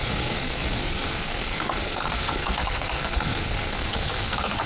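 Typing on a computer keyboard: a run of quick key clicks about two seconds in and another short run near the end, over a steady background hiss.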